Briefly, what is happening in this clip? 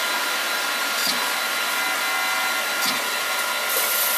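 CNC lathe turning a metal air-motor end plate: the spindle and drives run with a steady whine while the tool cuts, with scattered sharp clicks of chips.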